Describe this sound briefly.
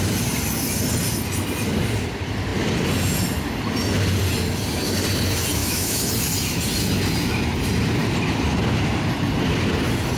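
Double-stack container well cars of a Norfolk Southern intermodal freight train rolling past close by: a steady, loud rumble and clatter of steel wheels on the rails.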